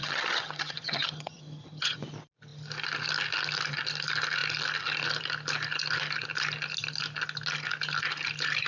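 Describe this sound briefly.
Broken slate pencil pieces clattering and clinking as a hand rummages through them in a plastic box, in stretches with short pauses.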